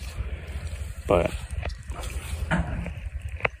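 A man says a couple of short words over a low, steady background rumble, with one sharp click near the end.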